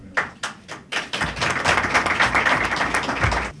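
Applause from a small roomful of people: a few scattered claps, then dense clapping for about two and a half seconds that stops abruptly.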